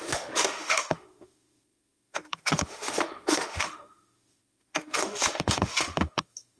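Talking View-Master's lever mechanism being worked, three bursts of rapid mechanical clicking and rattling about two and a half seconds apart, each advancing the picture reel. A faint steady low hum runs underneath.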